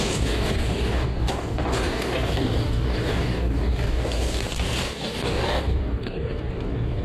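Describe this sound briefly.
Plastic bags and plastic-wrapped merchandise rustling and crinkling as they are rummaged through and packed by hand, with many small clicks of items knocking together over a steady low rumble.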